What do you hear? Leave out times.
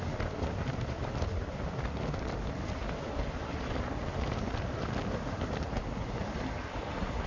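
Steady rumble of a moving passenger train heard from its coach side: wheels running on the rails and the carriages' running noise, with no breaks.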